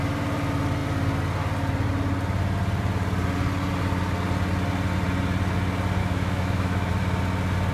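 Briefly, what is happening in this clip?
Engine of an old city bus heard from inside the passenger cabin, running steadily with a low drone.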